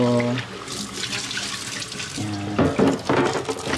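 Kitchen faucet running into a plastic container held in a stainless steel sink, water splashing as the container is rinsed.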